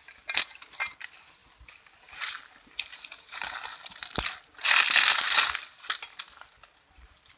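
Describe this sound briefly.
A large knife shaving and splitting a bamboo pole: irregular bursts of tearing and scraping, with a few sharp knocks of the blade on the cane.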